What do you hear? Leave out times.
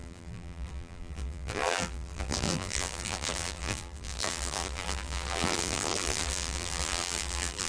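Packaging of 2019 Topps Series 2 baseball cards being torn open and crinkled by hand: the box and its foil-wrapped packs. It comes as irregular rips and rustles.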